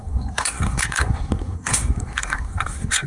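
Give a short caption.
Vektor CP1 airsoft BB pistol firing shot after shot: dozens of sharp snaps at an uneven pace, many coming two in quick succession.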